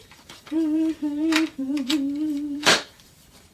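A girl humming a tune in short held phrases, then one sharp, loud snap about two and a half seconds in, from a hard-shell glasses case snapping shut: "that is loud".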